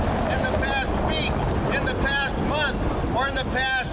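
A man speaking over a steady low rumble of city traffic noise, with wind buffeting the microphone.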